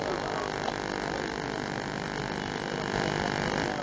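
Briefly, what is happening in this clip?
Low, steady ambient noise of a seated crowd.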